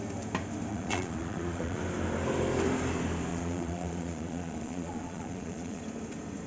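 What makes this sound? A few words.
wok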